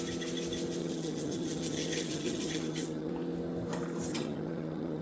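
Pepper shaker being shaken over meat in a pot, a fast faint rattle lasting about three seconds, then a couple of soft handling sounds, over a steady low hum.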